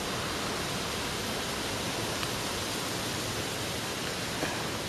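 Steady rushing of wind, an even noise with no pauses or gusts standing out, with a couple of faint clicks.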